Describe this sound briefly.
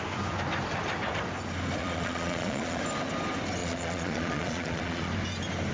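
Caterpillar 963D track loader working under load.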